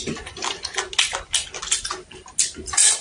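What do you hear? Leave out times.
Close-miked eating of Afang soup and fufu by hand: wet mouth clicks and chewing.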